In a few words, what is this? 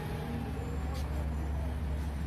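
bus engine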